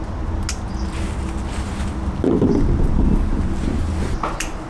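Hand pruning shears snipping through apple-tree twigs, with two sharp clicks of the blades. A louder rustling thump of leaves and branches comes about halfway through.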